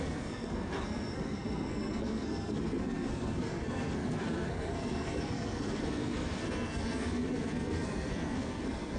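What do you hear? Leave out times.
Indian Railways passenger train coaches rolling past, a steady low rumble of wheels on the rails.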